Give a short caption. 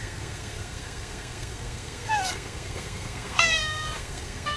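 Young kittens, about two and a half weeks old, mewing.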